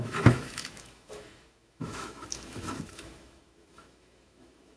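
Chopped spinach leaves dropped by hand into a slow cooker: soft patter and rustling, with one sharp knock about half a second in.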